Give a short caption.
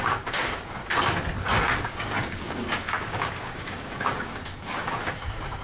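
Stiga rod table hockey game in play: rods sliding and twisting in the board, with the plastic players and puck clacking in a quick, irregular run of clicks and knocks.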